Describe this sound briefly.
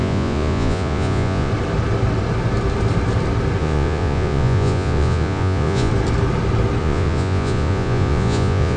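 Steady low mechanical hum of a motor or engine running, with a few faint ticks.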